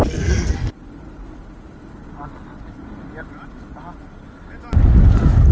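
Wind buffeting the microphone, a low rumbling noise, for about a second. It cuts out abruptly to near silence with faint distant voices, then returns just as suddenly about four and a half seconds in.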